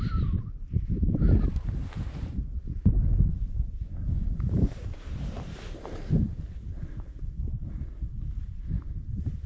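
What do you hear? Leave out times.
Wind buffeting the microphone in uneven gusts.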